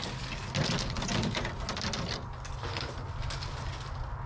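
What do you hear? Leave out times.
Irregular knocks and clatter of plywood and boards from a wooden shipping crate being taken apart and its lid lifted off, over a steady low hum.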